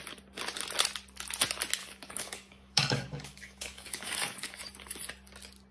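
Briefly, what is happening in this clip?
Small metal clicks, taps and scrapes, with keys jangling, as a euro-profile lock cylinder is worked out of a mortise door lock and a new cylinder with its keys is slid into place.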